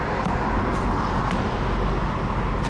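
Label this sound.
trowel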